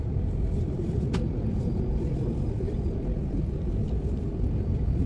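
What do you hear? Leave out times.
Steady low rumble aboard a moving boat, the engine's drone mixed with water and wind noise.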